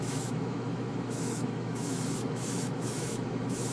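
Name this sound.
airbrush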